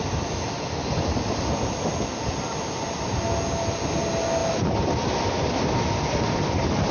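Mumbai suburban electric local trains on the run: a steady rumble of wheels on rail with a faint steady whine. About four and a half seconds in, a local on the adjacent track passes close by and the sound jumps louder and rougher.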